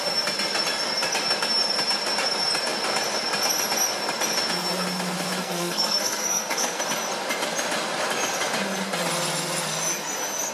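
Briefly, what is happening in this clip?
A long freight train of loaded dump cars rolling past, its wheels rumbling and clattering steadily on the rails.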